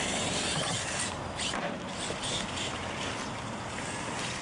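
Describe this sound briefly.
Radio-controlled monster truck racing on concrete: the motor whines up and down in pitch over tyre noise on the pavement.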